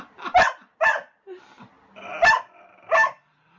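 A dog barking at a push broom that lies over his toy, the barks coming from fear of the broom and wanting the toy beneath it. About five loud, sharp barks come at irregular intervals, with quieter short barks between them.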